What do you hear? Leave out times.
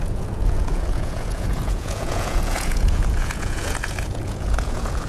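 Wind buffeting the microphone with a steady low rumble, over irregular crunching and crackling of footsteps on dry stone pine needles.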